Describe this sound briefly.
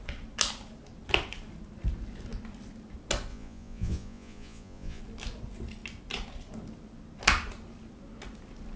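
Thick, sticky lotion slime being stirred and folded with a spatula in a glass dish: irregular wet clicks and squelches.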